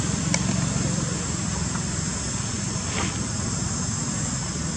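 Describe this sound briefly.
Steady high-pitched insect buzzing over a low background rumble, with a few faint ticks.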